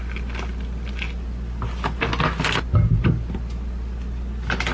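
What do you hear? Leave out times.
Cooking at a pot: liquid poured into the pot.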